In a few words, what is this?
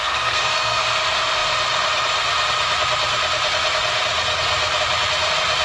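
RC car motor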